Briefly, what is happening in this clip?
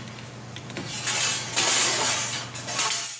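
Beverly throatless hand shear cutting a circle from brass sheet: irregular metallic snips and clinks as the blade bites and the sheet shifts.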